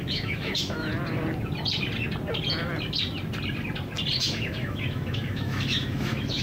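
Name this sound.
chicken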